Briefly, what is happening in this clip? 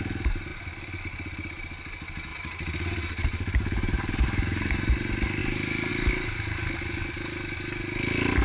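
Yamaha TT-R125 dirt bike's small single-cylinder four-stroke engine running at low speed.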